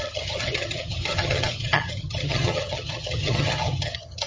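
Sewing machine running steadily as it stitches lace onto a blouse neckline. It stops shortly before the end, followed by a click.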